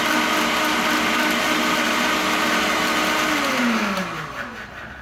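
Vitamix countertop blender running at high speed, churning a thick load of clam chowder and beer. About three and a half seconds in it is switched off, and its motor whine falls steadily in pitch and fades as the blade spins down.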